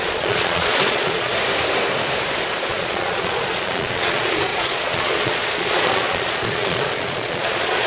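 Pool water churning and splashing as sea lions swim fast laps through it: a steady rushing wash of water.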